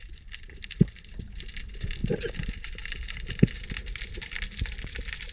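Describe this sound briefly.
Underwater sound picked up by a diver's camera: a steady low water rumble under a constant fine crackle, with scattered sharp clicks and knocks.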